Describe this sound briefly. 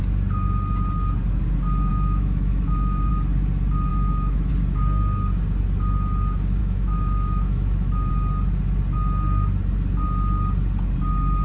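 Cat 930H wheel loader's diesel engine running steadily, heard from inside the cab.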